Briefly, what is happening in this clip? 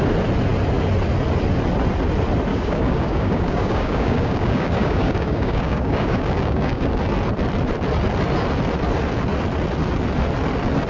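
Heavy, steady wind howling over the microphone of an open-cockpit Formula Ford at speed, with the car's engine running underneath.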